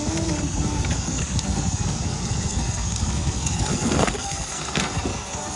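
Invacare TDX SP2 power wheelchair rolling fast over rough asphalt: a dense, steady rumble of wheels on the road with scattered small knocks.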